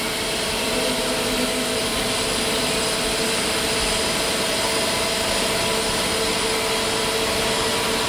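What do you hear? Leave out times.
Powered transport cart carrying a train wheelset, driving along to the wheel-extraction position.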